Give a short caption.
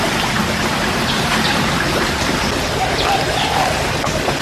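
Shallow stream flowing steadily over rocks, with scattered short bird chirps. A few sharp knocks cut through.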